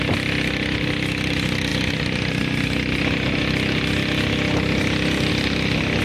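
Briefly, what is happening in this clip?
Motorized river boat's engine running steadily at speed, with water rushing along the hull.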